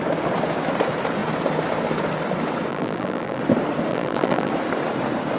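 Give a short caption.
River water rushing over rocks in a small cascade, a steady hiss.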